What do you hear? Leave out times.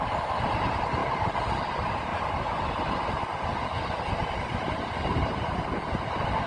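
Container freight train wagons rolling over a steel girder railway bridge: a steady rumble and clatter of wheels on the rails.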